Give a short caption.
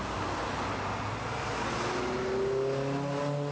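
Motorcycles, with a car among them, passing one after another on a winding road, their engine notes rising as they accelerate and falling away as they go by. Several separate passes follow each other.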